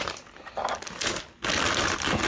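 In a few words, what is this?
plastic bag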